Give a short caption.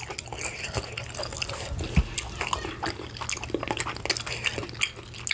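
Close-miked wet chewing and lip-smacking of a person eating vegetable soup with meat by hand: a run of irregular sticky clicks and squelches.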